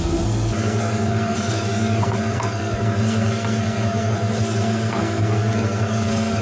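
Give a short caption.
Flour-battered tofu frying in hot oil in a wok, a steady sizzle, with a metal spoon clicking against the wok and steel bowl as pieces are added.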